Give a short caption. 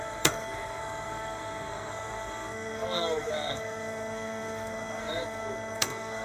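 Cable-pulling capstan winch running steadily with a constant whine as it hauls rope for a cable pull.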